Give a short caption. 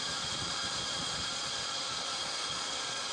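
Electric ducted fans on a model jet wing running on a bench, with a steady high whine over rushing air.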